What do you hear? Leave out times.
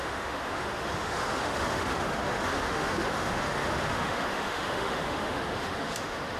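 Surf breaking and washing up a sandy beach: a steady rushing that swells and eases.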